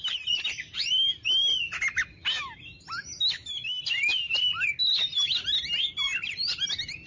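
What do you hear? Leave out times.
Oriental magpie-robin singing loudly and without let-up: a dense stream of rapid whistled notes, chattering and clicky notes, running through a varied repertoire.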